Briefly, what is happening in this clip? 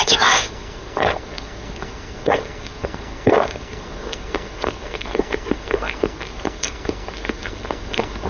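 Close-miked eating sounds.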